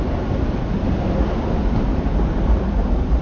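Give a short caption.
Traffic on a wet city street: a steady low rumble with tyre hiss on the wet road, and wind buffeting the microphone.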